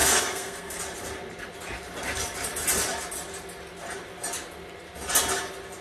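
Eight-week-old Siberian husky puppies play-fighting on a tile floor: paws and claws scrabbling and bodies scuffling in uneven bursts. The loudest comes just after the start and another near the end.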